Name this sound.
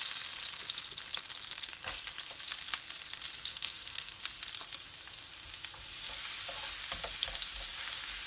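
frying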